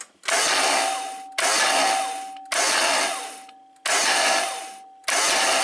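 Aerosol can of PB Blaster penetrating oil sprayed in six short squirts, each about a second long, with a thin whistle in each spray.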